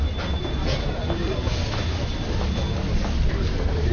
Paris, Chatelet - Les Halles RER station, Ticket vending machine
Paris, Chatelet - Les Halles, RER station, Ticket vending machine, crowd